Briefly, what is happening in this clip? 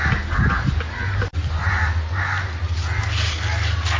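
Birds calling with harsh, repeated caws over a low hum.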